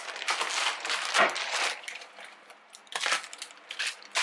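Plastic food packets crinkling and rustling as they are set down one on another on a wooden cutting board. The sound comes in two spells of rustling with a few sharp crackles.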